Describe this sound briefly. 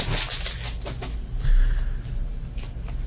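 Trading cards being handled and flipped through by hand, sliding and rustling against each other.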